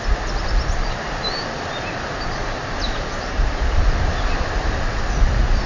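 Wind blowing across an outdoor microphone: a steady rushing hiss with gusty low rumble, strongest near the start and in the last couple of seconds. Faint, brief, high bird chirps come through a few times in the first three seconds.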